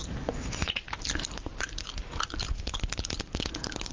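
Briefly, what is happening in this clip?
Chewing gum close to the microphone: a steady run of irregular wet clicks and smacks.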